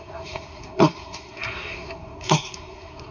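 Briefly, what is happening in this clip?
Single-bit axe chopping into a log to buck it.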